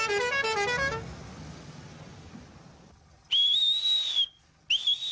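A man's loud two-finger whistle, blown twice: a high note held about a second and rising slightly, then a shorter one that drops in pitch at the end. Before it, the last notes of a short stepped tune fade out.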